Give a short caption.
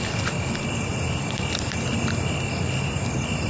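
Insects chirring steadily: a continuous high trill of crickets.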